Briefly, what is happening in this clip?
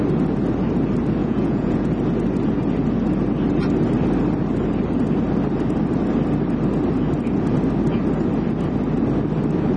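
Steady roar of an airliner cabin in flight: engine and airflow noise, even and unbroken.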